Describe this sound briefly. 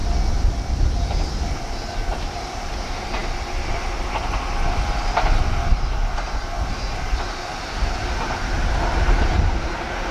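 Shinano Railway 115-series electric train approaching and passing.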